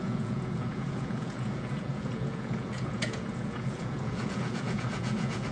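Thick creamy sauce simmering in a pan on an induction hob over a steady low rumble. A single sharp clack comes about three seconds in as silicone-tipped tongs are set down.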